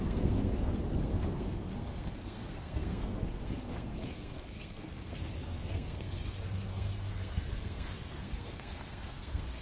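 Wind rumbling on the microphone of a handheld camera being walked outdoors, with an even hiss and small scattered clicks of handling.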